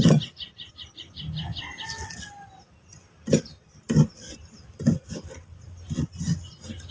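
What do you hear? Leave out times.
Cleaver chopping chili on a cutting board.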